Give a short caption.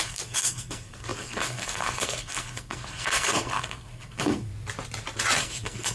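Trading-card box packaging being handled and opened by hand: scattered rustles and short sharp clicks.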